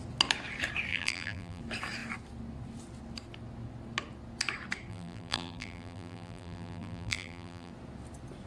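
Metal spoon stirring a thick sauce in a ceramic bowl: irregular sharp clinks of the spoon against the bowl, about ten in all, some with a short wet scraping smear.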